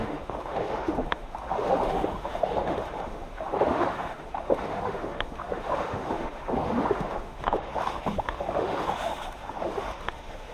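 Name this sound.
wading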